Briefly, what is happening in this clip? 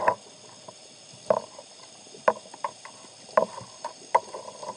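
Irregular muffled knocks and clunks, picked up from inside an underwater camera housing: scattered single taps with short busy clusters.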